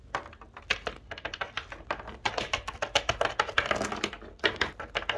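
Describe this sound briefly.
Small plastic Littlest Pet Shop toy figures tapped and hopped across a wooden tabletop: a quick, irregular run of light clicks and knocks.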